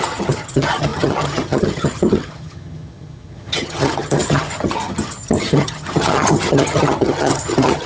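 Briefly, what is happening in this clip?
A Great Dane moving about on a carpeted floor: irregular soft knocks and thuds.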